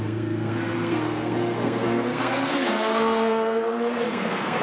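Sport motorcycle engine running, then revving up: its pitch climbs sharply about halfway through and drops away again near the end.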